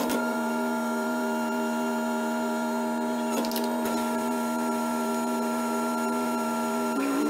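Electric motor and hydraulic pump of a homemade hydraulic tube bender (salvaged from an old sausage machine) running under load while the ram bends thick-walled steel roll-cage tube: a steady hum that rises in pitch about seven seconds in as the bend finishes and the load comes off. A couple of faint clicks are heard.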